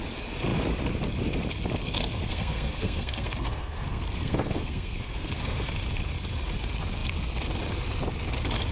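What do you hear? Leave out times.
Wind buffeting the microphone over the steady rumble of a YT Jeffsy full-suspension mountain bike rolling fast down a dirt trail, with frequent short knocks and rattles from bumps.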